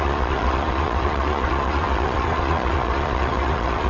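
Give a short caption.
Scania LBS141 truck's 14-litre diesel V8 idling steadily: a deep, even rumble that does not change.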